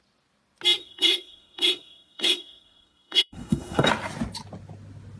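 Car horn honked in five short toots, heard from inside the car. About three and a half seconds in it gives way to knocks and rustles over a low steady hum.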